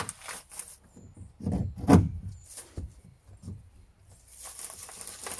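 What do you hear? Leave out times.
Claw hammer striking a plywood boat floor over and over in irregular knocks, breaking the floor up so it can be ripped out.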